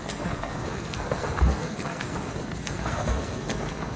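Water splashing and sloshing from a swimmer's freestyle arm strokes, picked up at the water's surface, with two low thuds of water against the microphone.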